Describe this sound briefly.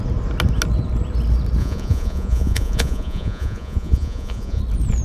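Wind rumbling on the microphone of a moving bicycle, with a few sharp clicks and rattles from the bike as it rides.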